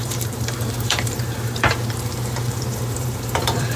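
Hot oil sizzling steadily in a pan around a frying dollop of apple-cinnamon batter, with a few light clicks of a metal spoon against the pan, the sharpest about one and two seconds in.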